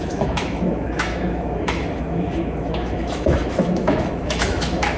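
Light clicks and taps of a seasoning container being handled at a kitchen counter while a steak is peppered, with two sharper clicks past the middle, over a faint steady room hum.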